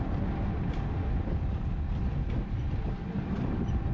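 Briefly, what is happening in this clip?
Steady low rumble of travel along a paved road, wind and road noise from a moving vehicle.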